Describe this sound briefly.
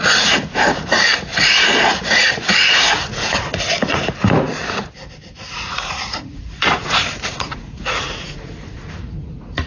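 A steel chisel paring a wooden joint by hand, in runs of quick scraping strokes that shave the wood, with a few sharp knocks in between.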